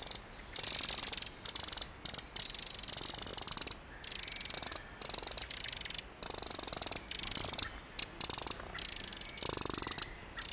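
Eurasian wren's alarm call: a long run of short, high-pitched bursts, each under a second, with brief gaps between them, the wren scolding a fox close to its nest. About nine and a half seconds in comes one louder burst that also reaches lower in pitch.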